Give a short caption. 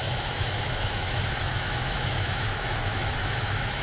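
Steady, loud rush of freefall wind over a helmet camera's microphone.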